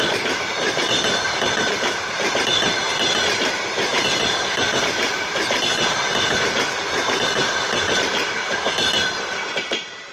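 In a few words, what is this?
passenger train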